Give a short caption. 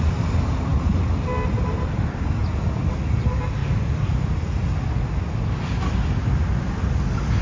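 Busy city road traffic: a steady rumble of passing cars and buses.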